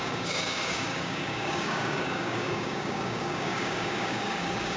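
Mazak Integrex 400-III ST CNC turning center running a cycle: a steady machine hum with a faint high whine. A loud hiss about half a second in and a softer one near two seconds.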